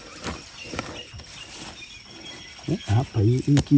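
A short-handled hand hoe chopping into moist soil among weeds: a few soft, separate strikes in the first couple of seconds. A faint voice comes in near the end.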